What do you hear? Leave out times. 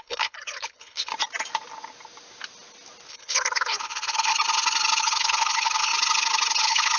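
A few sharp knocks as a holdfast is seated with a mallet.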